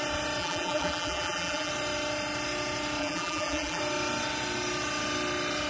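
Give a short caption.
Hydraulic power unit of a vertical textile baler running with a steady machine hum.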